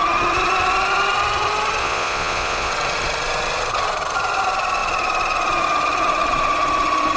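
Axial Yeti XL RC truck's battery-powered electric motor and geared drivetrain whining as it drives along the road. The whine rises in pitch as the truck picks up speed at the start, then shifts up again about four and a half seconds in and slowly eases down.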